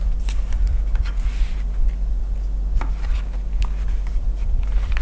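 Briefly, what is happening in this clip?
Soft paper rustles and small clicks of a small scrapbook diary being handled and its pages turned, over a steady low hum.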